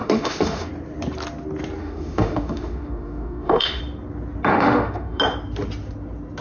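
Kitchen clatter of dishes and food containers being handled and set down on a countertop while food is put away: a string of knocks and clinks, a couple of them ringing briefly, the loudest near the end, over a steady low hum.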